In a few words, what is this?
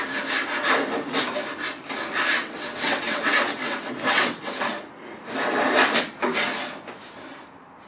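hand plane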